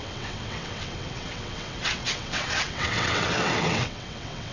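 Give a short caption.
Wooden molding flask of a rammed greensand mold being worked by hand, wood scraping and knocking on wood.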